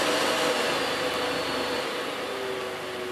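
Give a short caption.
Hoover Silent Energy cylinder vacuum cleaner's 2200-watt motor running at full turbo power, a steady smooth whine over a rush of air.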